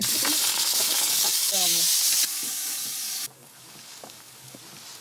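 Food frying in a hot pan: a loud, even sizzling hiss that starts suddenly, drops a little partway through and cuts off abruptly about three and a half seconds in. A short voice is heard briefly in the middle.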